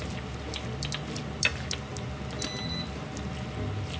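Pasta sizzling in a frying pan with its cooking water, bacon and onion, with scattered light clicks of wooden chopsticks against the pan as it is stirred. A short high tone sounds about two-thirds of the way through.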